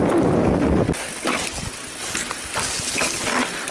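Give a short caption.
Mountain bike ridden down a trail: wind buffeting the microphone over the rattle of tyres and bike on rough ground.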